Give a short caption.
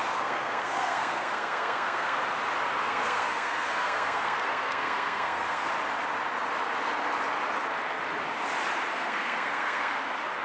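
Boeing 747-8's four GEnx-2B turbofan engines at takeoff thrust: a loud, steady jet roar as the airliner climbs away after departure.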